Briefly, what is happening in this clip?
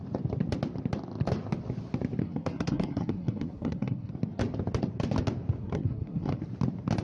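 Fireworks display: aerial shells bursting in a dense, rapid series of sharp bangs over a continuous low rumble.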